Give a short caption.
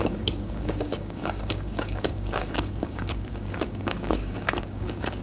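Close-miked chewing of a mouthful of sushi roll: a run of short, irregular mouth clicks and soft crunches.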